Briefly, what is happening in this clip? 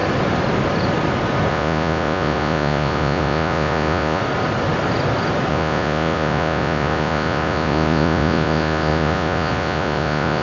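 45-ton electric locomotive hauling container flatcars slowly through a rail yard: a steady rumble with a few faint steady whining tones. Short high chirps come and go over it.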